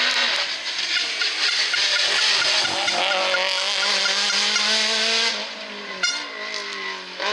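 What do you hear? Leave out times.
Two rally cars at full speed on a tarmac stage, one after the other. Each engine revs hard and its pitch climbs and drops through the gears; the sound swells loudest as each car passes close.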